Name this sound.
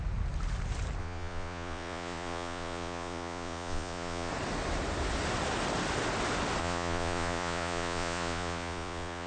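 ocean waves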